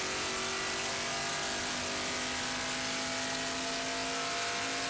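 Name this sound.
race car engine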